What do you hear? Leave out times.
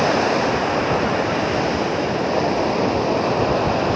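Ocean surf breaking and washing up on the beach, swelling louder as bigger waves break, with wind rumbling on the microphone.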